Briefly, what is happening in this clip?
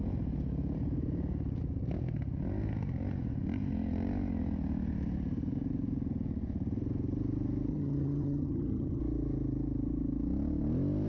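Dirt bike engine, heard close from the bike itself, running continuously with the revs rising and falling as it rides over ruts and mud, with clattering knocks from the bike on the rough ground.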